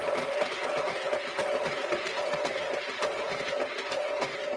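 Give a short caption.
A spinner turntable spinning a freshly poured acrylic canvas, giving a steady whir with a constant hum.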